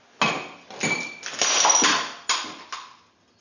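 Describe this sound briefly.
A coffee cup falling and breaking: a light knock.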